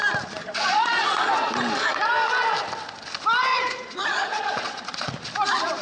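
Several men shouting and calling to each other during a football game on pavement, with running footsteps and a few short thuds underneath.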